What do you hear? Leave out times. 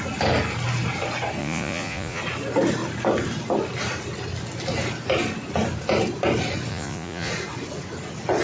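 A wooden spoon stirring thick risotto in a metal pan, with repeated short scrapes and knocks against the pan over a steady simmering sizzle.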